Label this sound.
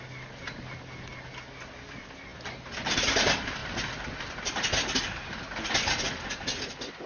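aircraft engine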